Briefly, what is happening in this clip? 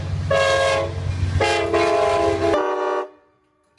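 Metrolink diesel locomotive's air horn sounding three blasts, the first one long, over the low rumble of the passing train.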